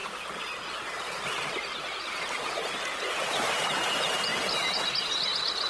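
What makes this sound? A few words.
birds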